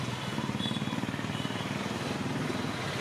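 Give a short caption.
Steady roadside traffic noise.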